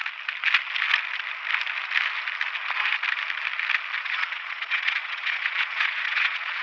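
Mountain bike riding fast down a dirt trail, heard through the on-board camera: a steady rush of tyre and riding noise with frequent rattles and clicks as the bike goes over the bumps.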